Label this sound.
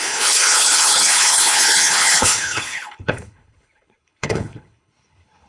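circular saw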